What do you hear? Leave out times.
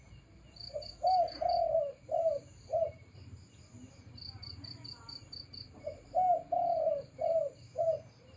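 Spotted dove cooing its 'kuk' call.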